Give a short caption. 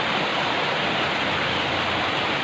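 Steady rush of water flowing along a small drainage ditch.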